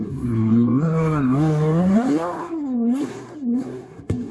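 Porsche 911 rally car's flat-six engine at full throttle. It revs up for about two seconds with a brief dip partway, as at a gear change, then rises and falls several times in quick succession. A single sharp crack sounds near the end.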